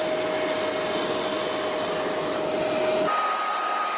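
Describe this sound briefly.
Electric sanders running, a steady motor whine over the rasp of wood being sanded.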